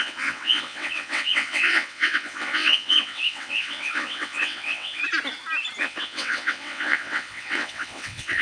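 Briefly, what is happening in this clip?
Flock of domestic ducks quacking, many calls overlapping without a break.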